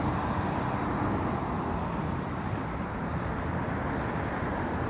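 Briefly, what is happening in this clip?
Steady road traffic on a busy multi-lane street.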